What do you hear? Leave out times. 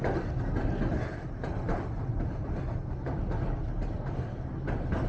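Passenger train running along the track, heard from on board: a steady low rumble of wheels and cars, with scattered clicks and knocks.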